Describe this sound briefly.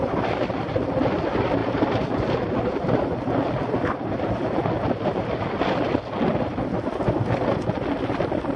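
Wind buffeting the microphone of a handlebar-mounted camera on a road bike ridden at about 21–22 mph in strong wind: a steady rough noise that rises and falls without a break.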